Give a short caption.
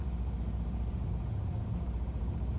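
A small fishing boat's engine running steadily, a low even drone.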